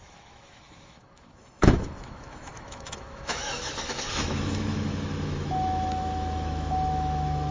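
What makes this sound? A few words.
car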